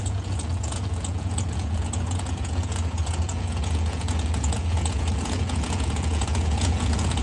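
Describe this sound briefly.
Drag-race V8 of a first-generation Chevrolet Camaro running hard with a deep, steady rumble through a burnout.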